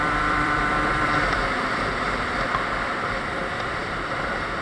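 Two-stroke engine of a Sachs Speedjet RS scooter, tuned with a Stage 6 MK2 cylinder kit, Yasuni R exhaust and 19 mm Motoforce carburettor, running at a steady pitch under way. Its note fades about one and a half seconds in, leaving mostly wind and road noise on the helmet microphone.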